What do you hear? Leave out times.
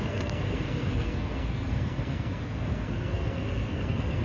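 Steady low outdoor rumble of background noise.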